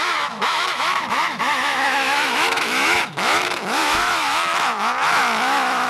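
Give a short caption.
Dirt bike engine revving hard at full throttle on a steep hill climb, its pitch swinging rapidly up and down as the rear wheel spins and bites in the dirt.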